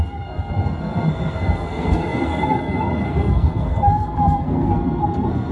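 RET Alstom Citadis low-floor tram passing close by on street track. The wheels rumble on the rails under steady whining tones, growing louder through the middle as the car body goes by.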